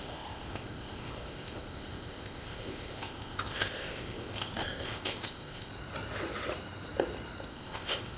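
Chopsticks clicking and scraping against ceramic plates and a serving platter while two people eat shredded papaya salad, with mouth sounds of eating between. The clicks come irregularly, the sharpest about three and a half, four and a half and eight seconds in.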